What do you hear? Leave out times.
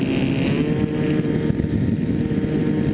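Finwing Penguin FPV plane's electric motor and propeller whining steadily in flight, with a rush of air over the onboard microphone.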